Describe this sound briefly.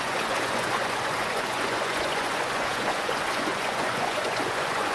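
Fast-flowing creek water rushing steadily, with no breaks or single events.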